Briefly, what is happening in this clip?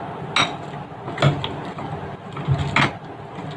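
Metal potato masher knocking against a glass bowl while mashing ripe bananas.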